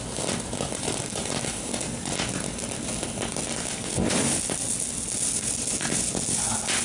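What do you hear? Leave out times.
Ground fountain firework burning.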